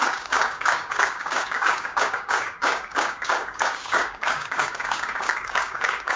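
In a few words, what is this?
applause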